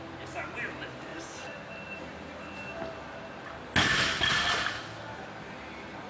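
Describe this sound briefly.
A loaded barbell with rubber bumper plates dropped onto rubber gym flooring after a power snatch attempt.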